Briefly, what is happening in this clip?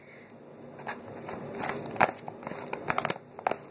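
Homemade slime being squished and stretched between the hands, making irregular wet clicks and pops.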